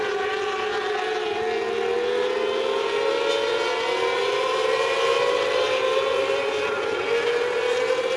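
A pack of mini sprint cars racing, several high-revving engines running together, their overlapping pitches rising and falling as the cars go round, a little louder in the middle as the pack comes closer.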